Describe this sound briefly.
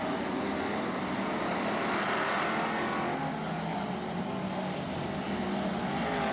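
V8 engines of a pack of BriSCA F1 stock cars racing round the oval, a loud, continuous engine noise.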